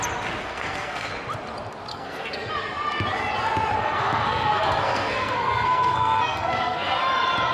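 Basketball game: a ball bouncing on the hardwood court as it is dribbled, among players', bench and crowd voices calling out.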